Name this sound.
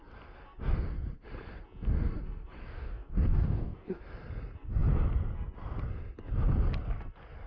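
breathing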